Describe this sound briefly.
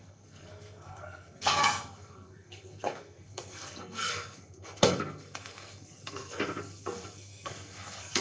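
Steel spatula scraping and clinking on an iron tawa as a paratha is flipped and pressed down while it fries, in irregular strokes.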